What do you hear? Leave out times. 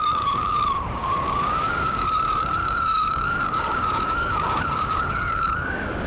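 Loud wind rushing and buffeting over an action camera's microphone in paragliding flight.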